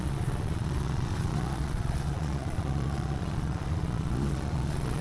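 Small motorcycle engine of a sidecar tricycle running at low speed close by, a steady low engine drone.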